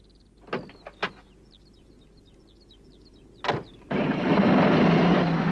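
Birds chirping in a quiet scene, with a couple of light clicks about a second in and a van door slamming at about three and a half seconds. Right after, the post van's engine starts and runs loudly with a steady low hum.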